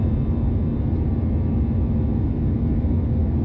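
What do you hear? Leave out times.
Airbus A321-211's CFM56 jet engines and the airflow, heard inside the cabin as a steady drone during the climb, with a constant low hum.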